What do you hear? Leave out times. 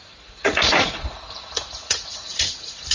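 Bamboo being split and worked with a knife: sharp, irregular cracks and snaps.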